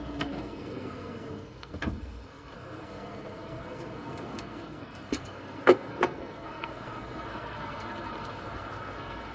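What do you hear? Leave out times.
Scattered sharp clicks and knocks from hands handling things inside a parked small plane's cabin with the engine off, over a steady low background hum.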